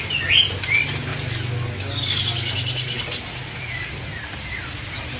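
Caged songbirds chirping with short calls, then a fast trill of evenly spaced high notes about two seconds in, with birds fluttering their wings in the cages.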